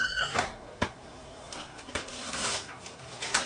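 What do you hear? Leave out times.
Rustling and crinkling of plastic packaging as kitchen items are handled, in repeated bursts.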